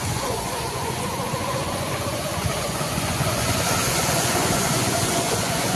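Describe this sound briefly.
Cars driving through a flooded road, their engines rising slowly in pitch a few times over a steady rush of water and wind.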